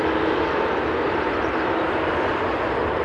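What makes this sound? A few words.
jet engine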